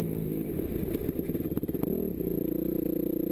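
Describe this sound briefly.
Yamaha YZ250F four-stroke motocross bike engine revving hard and easing off over and over as the rider accelerates, shifts and brakes around the track, with rattling from the bike over rough ground.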